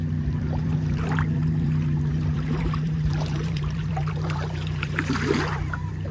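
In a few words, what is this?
waves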